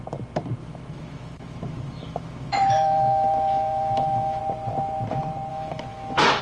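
Doorbell chime struck once about two and a half seconds in, its two tones ringing on for several seconds. A few light clicks come before it, and a loud thump with a few knocks comes near the end.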